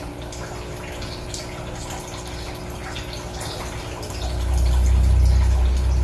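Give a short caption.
Water trickling and dripping from a plastic spigot into a fine mesh net as hatched brine shrimp are drained from their hatching container, with scattered small drips.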